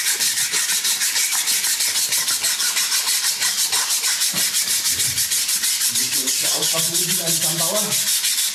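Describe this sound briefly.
Strip of abrasive cloth pulled back and forth around a steel shaft, shoe-shine style.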